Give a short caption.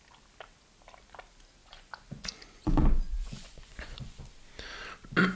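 A man coughing and clearing his throat.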